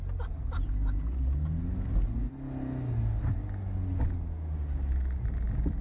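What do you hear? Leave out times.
Peugeot 106 engine and tyres on a wet road, heard from inside the cabin.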